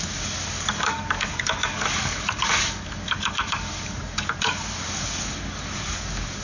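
Typing on a computer keyboard: short groups of key clicks, then one louder single keystroke about four and a half seconds in as the command is entered.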